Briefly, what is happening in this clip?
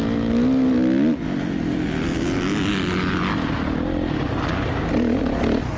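Motocross dirt bike engine heard from onboard, revving up and dropping back again and again as the rider accelerates and shifts around the track, with bursts of rushing noise.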